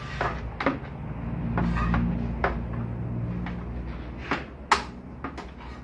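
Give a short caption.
Irregular clicks, taps and scraping from hands working wire into a flush-mounted electrical box.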